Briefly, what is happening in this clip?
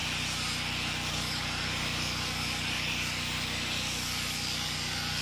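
Corded angle grinder with a sanding disc running steadily, the disc rasping against chainsaw-carved wood for a rough sanding.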